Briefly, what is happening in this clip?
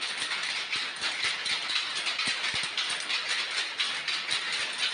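Several power looms running together: a loud, steady, rapid mechanical clatter.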